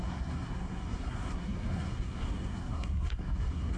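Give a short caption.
Steady low rumble, with a few faint clicks and scrapes from a plastic cup and a plastic tub of groundbait being handled at an ice-fishing hole.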